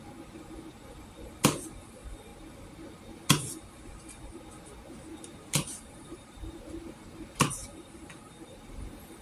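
Kitchen knife slicing button mushrooms on a plate, the blade clicking sharply against the plate four times, about two seconds apart.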